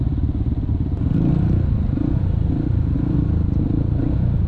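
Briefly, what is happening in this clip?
Yamaha WR155R single-cylinder motorcycle engine running at low revs in slow, jammed traffic. It is picked up by a helmet-mounted mic.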